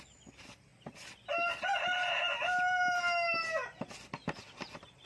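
A rooster crows once, a single long call of about two and a half seconds that falls away at the end, amid a few light taps and clicks.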